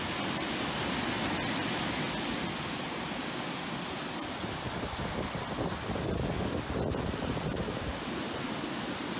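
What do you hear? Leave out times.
Rough surf breaking and washing up the beach, with strong wind buffeting the microphone.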